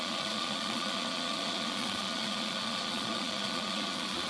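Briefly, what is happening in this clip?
Robo 3D R1 Plus 3D printer running a print: its motors and fans make a steady whirring hum with several steady whining tones.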